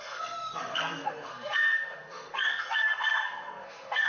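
Kintamani dog yapping: about six short, high-pitched barks in quick succession.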